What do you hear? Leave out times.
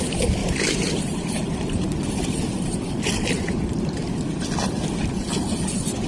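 Steady rushing water, with a few faint clinks as the cast net's chain sinkers are handled.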